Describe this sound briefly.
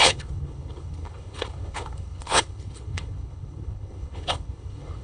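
Hook-and-loop (Velcro) straps on a leg brace being pulled and fastened: a few short rips.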